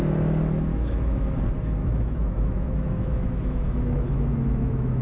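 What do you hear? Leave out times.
VW Golf 7.5 GTI TCR's turbocharged 2.0-litre four-cylinder heard from inside the cabin.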